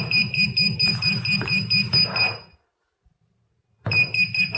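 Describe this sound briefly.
GP-Pointer handheld pinpointer metal detector (a Chinese copy of the Garrett Pro-Pointer) giving its rapid alert.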